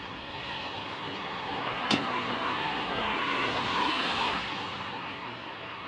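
Road traffic passing by, a vehicle's noise swelling to its loudest about three and a half to four and a half seconds in and then fading. A single sharp click sounds about two seconds in.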